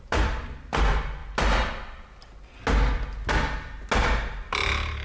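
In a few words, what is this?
keyboard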